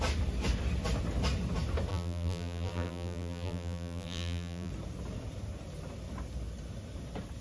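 Narrow-gauge steam tank locomotive Southern 762 'Lyn' moving off: sharp exhaust chuffs that come quicker and grow fainter as it draws away, over a low rumble of the running gear. Two short hisses of steam come about halfway through and near the end.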